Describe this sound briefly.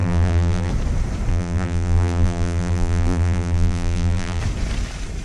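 Mountain bike riding fast down a dirt trail: wind buffets the action camera's microphone in a steady low rumble, with tyre noise and scattered clicks and rattles from the bike over bumps.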